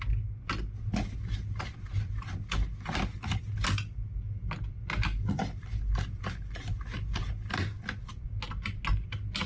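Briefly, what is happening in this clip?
Hand screwdriver backing small screws out of a laptop motherboard: a stream of small, irregular clicks and ticks from the driver tip, the screws and the board being handled, with a few louder knocks, over a low steady hum.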